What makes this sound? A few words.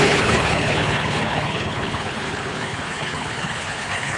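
truck engine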